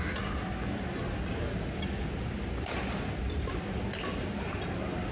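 Badminton rackets striking a shuttlecock in a doubles rally: several sharp clicks, the loudest about two and a half seconds in, over a steady low hum.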